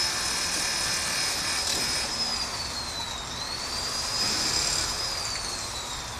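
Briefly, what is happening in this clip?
Corded electric drill running at high speed with an attachment pressed against a welded steel hook.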